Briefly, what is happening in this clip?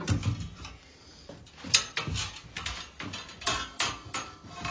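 Quail cage parts and their packaging being unpacked by hand: a long run of irregular knocks, clatters and thuds.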